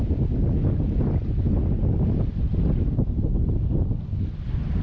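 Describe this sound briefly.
Wind rumbling unevenly on the microphone aboard a sailboat under sail with its engine off, with water washing along the hull.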